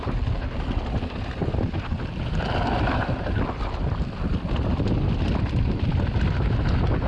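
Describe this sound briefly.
Wind rushing over the microphone and a steady low rumble from a mountain bike riding down a dirt trail, with a few short squeaks.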